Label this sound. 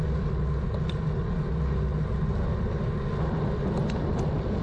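bicycle ride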